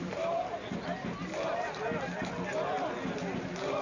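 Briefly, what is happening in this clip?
Voices calling and shouting across an open football pitch, repeated short calls with no clear words, over a steady outdoor background noise.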